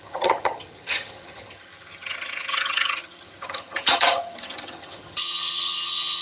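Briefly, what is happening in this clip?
Handling clicks and one sharp knock as an abrasive wheel is fitted and tightened on a lathe arbor.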